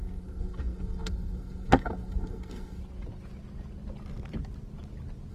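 Sounds of a small fishing boat: low wind rumble on the microphone and a steady low hum, with scattered light clicks of fishing gear being handled and one sharp knock a little over one and a half seconds in.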